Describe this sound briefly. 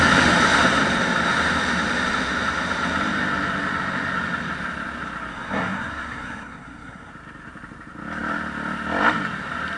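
Kawasaki KX250F's single-cylinder four-stroke engine breathing through an FMF Megabomb exhaust, revving up and down as the dirt bike is ridden hard.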